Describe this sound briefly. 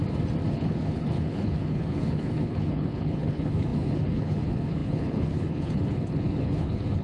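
Airliner cabin noise in flight: jet engines and rushing airflow heard from inside the cabin as a steady low rumble, with a faint steady hum under it.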